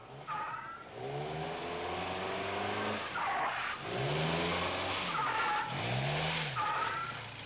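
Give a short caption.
Volkswagen Rabbit hatchback driven hard and erratically: tyres squealing and skidding again and again while the engine revs up and falls back several times.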